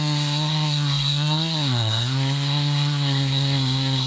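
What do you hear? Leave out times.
Stihl MS 261 chainsaw cutting a round off a log at full throttle, its engine speed dipping briefly several times under load.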